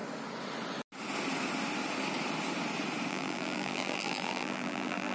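Steady road-traffic engine noise from motorbikes and a water tanker truck passing on the road. The sound drops out for a moment about a second in, then resumes.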